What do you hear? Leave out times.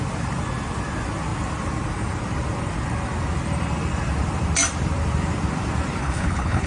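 Steady low rumble of road traffic.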